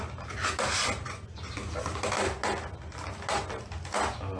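Cardboard display box with a plastic window being handled and opened: a string of sharp knocks, clicks and scrapes as the box and its inner tray are pushed and pulled.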